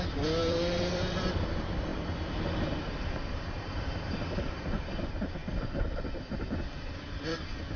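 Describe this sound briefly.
85cc two-stroke motocross bike engine revving hard on the track.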